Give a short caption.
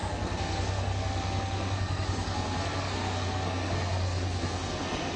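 Class 67 diesel locomotive pulling away with a train of coaches.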